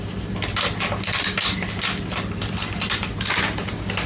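Irregular light clicks and crinkles of hands working crafts at a countertop: scissors snipping and a small paper box being handled. They start about a second in, over a faint steady hum.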